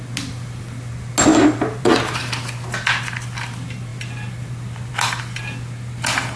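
Light knocks and clicks of a brass wax seal stamp and a hot glue gun loaded with sealing wax being handled on a table, the gun squeezing out a blob of wax, over a steady low hum. About six separate sharp knocks, the loudest cluster about one and a half seconds in.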